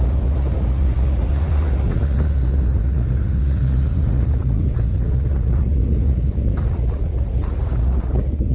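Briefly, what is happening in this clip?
Motorcycle engine running at riding speed, with wind rushing over the microphone.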